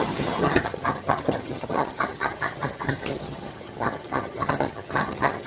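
Scissors cutting through folded dress fabric along a marked line: a faint, quick series of snips of the blades.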